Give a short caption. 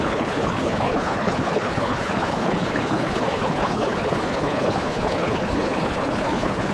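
Mountain stream rushing over rocks.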